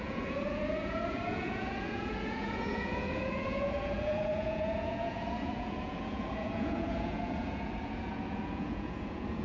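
Seoul Subway Line 8 electric train pulling out of the station, its inverter-driven traction motors whining in several overlapping tones that rise steadily in pitch as it gathers speed, over the rumble of the wheels on the rails.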